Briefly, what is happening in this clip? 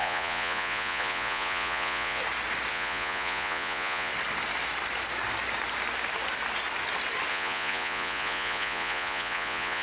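Audience applauding: many hands clapping at once in a steady, dense stream.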